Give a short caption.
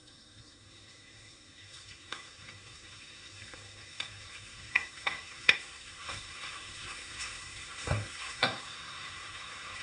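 Diced meat sizzling in hot olive oil in a frying pan.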